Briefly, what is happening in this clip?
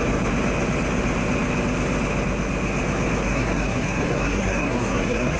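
XPT diesel power car's engine running steadily as it draws the train slowly out of the station.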